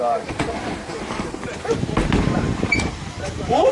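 BMX bike riding a wooden mini ramp: tyres rolling on the ramp surface, with a sharp thump about two seconds in as the bike lands.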